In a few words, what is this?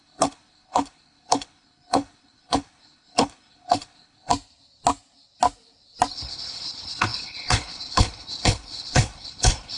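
mallet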